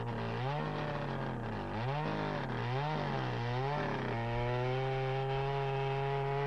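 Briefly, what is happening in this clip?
Two-stroke chainsaw running under load, cutting into a hickory log. Its engine pitch sags and climbs back again and again as the chain bites into the wood.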